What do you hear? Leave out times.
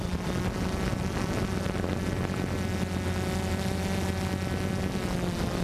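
FPV quadcopter's electric motors and propellers running in flight, picked up by its onboard camera: a steady buzzing whine whose pitch drifts up and down as the throttle changes.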